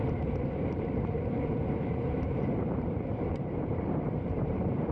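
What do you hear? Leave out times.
Wind on the microphone of a camera riding along on a bicycle.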